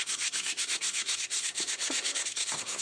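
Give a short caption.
Toothbrush bristles scrubbing tarnish off the brass shell of a model steam locomotive, in rapid back-and-forth strokes with a few short pauses.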